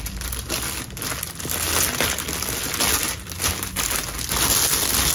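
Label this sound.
plastic packaging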